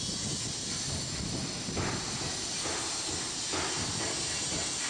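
Outdoor ambience: an irregular low rumble under a steady hiss, with a few soft thumps about one and a half, two and a half and three and a half seconds in.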